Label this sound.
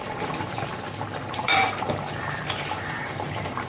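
simmering curry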